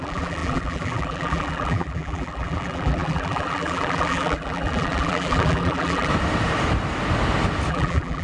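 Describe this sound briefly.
DR class 228 (ex-V 180) diesel-hydraulic locomotive running slowly into the station with a train of old coaches. Its low rumble grows louder as it approaches.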